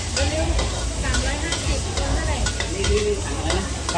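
Food frying in a wok, with a metal spatula striking and scraping the pan several times over a steady sizzle and a steady low rumble.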